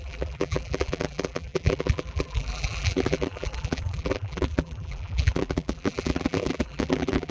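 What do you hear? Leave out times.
Fireworks display: a continuous barrage of aerial shell and cake bursts.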